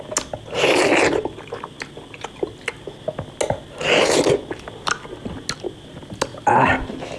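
Close-miked mukbang eating: wet chewing and mouth clicks and smacks, with three louder, longer wet noisy sounds about a half, four, and six and a half seconds in.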